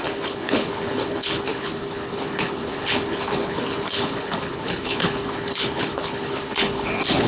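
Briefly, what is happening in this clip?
Close-up chewing of crispy fried chicken pakora.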